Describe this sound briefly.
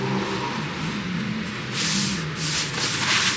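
Cardboard boot box being handled and moved.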